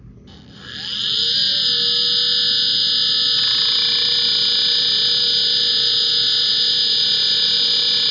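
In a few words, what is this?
hard drive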